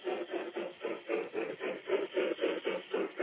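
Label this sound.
model steam locomotive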